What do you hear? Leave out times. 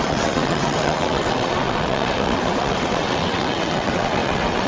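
Express train passing at speed behind a WDP-4D diesel locomotive.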